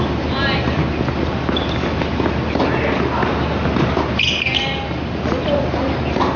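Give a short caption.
Tennis rally on an outdoor hard court.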